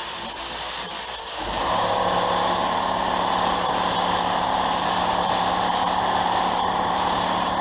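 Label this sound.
spray gun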